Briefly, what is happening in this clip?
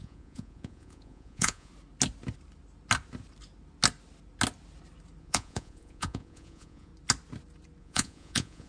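Slime being pressed and worked by hand.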